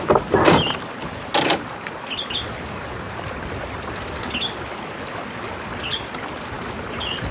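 A few loud knocks and clunks, about a second and one and a half seconds in, as gear is handled at the open back of a pickup's camper shell. After them comes a steady background hiss with faint short high chirps every second or so.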